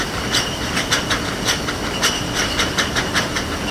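Wine bottling line clattering: glass bottles clinking against each other in sharp, ringing clinks, irregularly about three to four a second, over a low steady machine noise.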